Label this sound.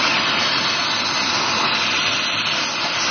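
gas torch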